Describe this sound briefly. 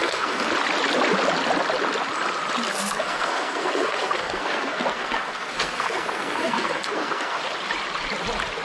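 River water flowing.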